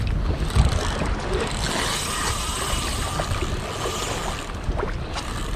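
Gusty offshore wind buffeting the microphone on a kayak at sea, a steady low rumble and hiss, with water washing against the kayak's hull.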